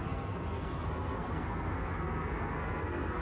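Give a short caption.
Steady distant city traffic noise heard from high above the street, with a low rumble underneath.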